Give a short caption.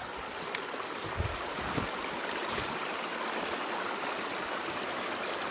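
Small creek flowing over branches and ice: a steady rush of running water.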